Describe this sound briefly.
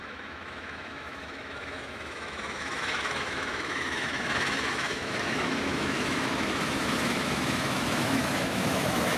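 Garratt steam locomotive 6029 and its carriages passing close by at speed.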